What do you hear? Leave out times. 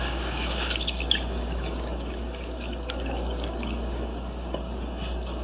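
Milk pouring from a carton into a ceramic cup, a faint steady trickle with a few small knocks.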